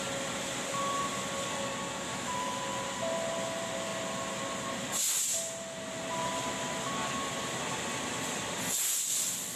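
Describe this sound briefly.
KAI CC 206 diesel-electric locomotive (GE C20EMP) hauling a long-distance passenger train out of the station: steady engine and rail noise as it pulls past and away.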